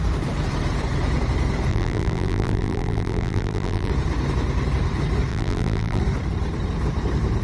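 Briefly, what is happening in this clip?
Big-block Chevy V8 marine engine with tubular headers idling steadily.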